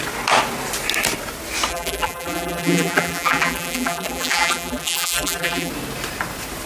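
Screwdriver fastening the screws of a red plastic three-phase industrial socket into its back box: a handful of sharp, separate clicks and taps of the steel tip and screws on hard plastic.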